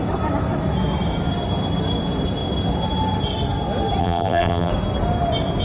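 Busy pedestrian street ambience: indistinct voices of passers-by over general street noise, with a thin steady high-pitched tone that starts about a second in. A brief, louder sharp sound stands out a little past halfway.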